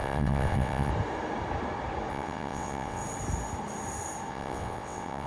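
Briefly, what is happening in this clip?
Passenger coaches of a departing electric-hauled express rolling away over the rails, with repeated wheel knocks over rail joints, slowly fading.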